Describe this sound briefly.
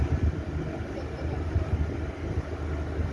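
Small tour motorboat's engine running steadily under way.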